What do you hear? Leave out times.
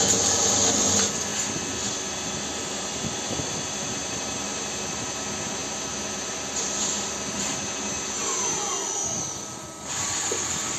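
CNC lathe facing and turning a workpiece held in a three-jaw chuck.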